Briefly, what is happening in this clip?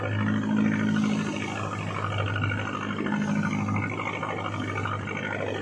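A boat engine running steadily with a low hum, under the rush and splash of rough waves breaking against a wooden hull, with wind. The water noise swells several times as the waves strike.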